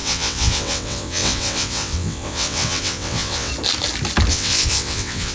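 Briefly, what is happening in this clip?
Six-week-old West Highland white terrier puppies scuffling right at the microphone: steady crinkling and rustling with many small clicks and knocks.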